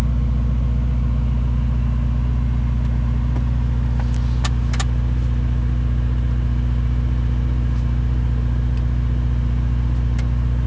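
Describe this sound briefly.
Ferrari SF90 Stradale's 4.0-litre twin-turbo V8 idling steadily, a low, even rumble with no revving.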